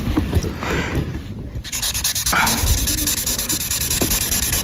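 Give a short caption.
Imagine Ink mess-free marker scrubbing back and forth on a coloring book page: faint, continuous scratchy rubbing broken by a few short pauses.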